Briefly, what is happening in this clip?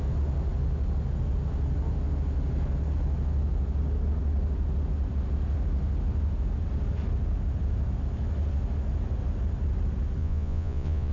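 Car ferry's engines running: a loud, steady low rumble.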